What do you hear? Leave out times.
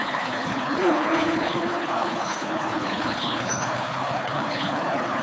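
Outdoor ambience of faint, scattered small-bird chirps over a steady background noise.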